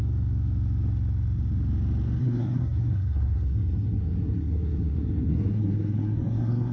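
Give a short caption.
Indian cruiser motorcycle's V-twin engine running while riding, heard from the rider's seat, its pitch climbing and dropping several times as the revs change.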